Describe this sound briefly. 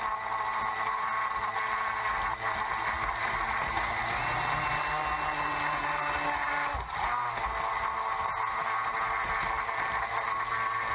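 Miss Geico RC catamaran heard from its onboard camera.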